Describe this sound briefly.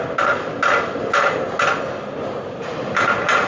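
Hammer blows during mounting of a wall-fixed fire alarm annunciator box.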